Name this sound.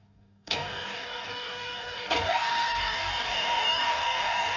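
milling machine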